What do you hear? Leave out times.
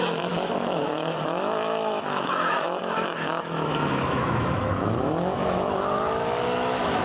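Drift car's engine revving hard as it slides past, the revs swooping up and down again and again, with tyres squealing.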